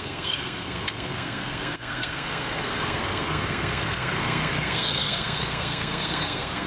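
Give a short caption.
Steady sizzling hiss of beef steak frying on hot iron plates.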